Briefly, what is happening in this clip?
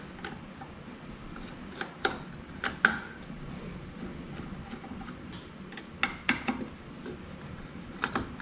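Hand tools, small screws and a plastic engine cover being handled: scattered clicks, light knocks and short ringing metallic clinks, with irregular gaps between them.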